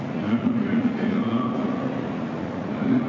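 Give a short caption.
A man giving a speech through public-address loudspeakers, his voice amplified over a steady background haze.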